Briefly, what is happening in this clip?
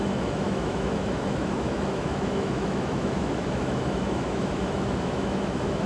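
Steady hum and rush from a stationary E7/W7-series Shinkansen train's onboard equipment as it stands at the platform, with a faint high whine over a low hum.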